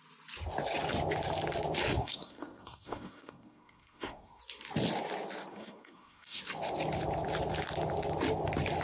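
Hands kneading, pressing and stretching a large mass of glossy slime, making many irregular small pops and crackles as it is squeezed and pulled apart.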